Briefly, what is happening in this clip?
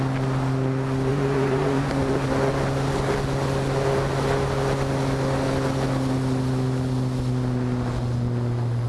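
Electric motor and propeller of an RC Timber model airplane, heard from on board, running with a steady pitched drone over heavy wind rush on the microphone.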